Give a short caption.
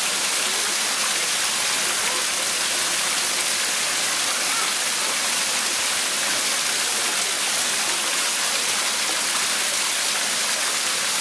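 Steady rushing of running water, an even hiss with no breaks and no other sound standing out.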